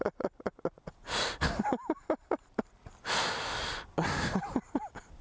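A person laughing hard: quick strings of short 'ha's broken by long, breathy gasps for air.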